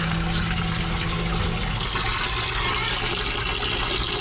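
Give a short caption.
Tap water pouring and splashing into a concrete sink basin crowded with live armored catfish.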